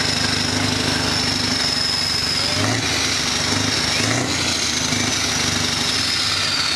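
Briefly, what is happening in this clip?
Diesel truck engine running steadily at idle.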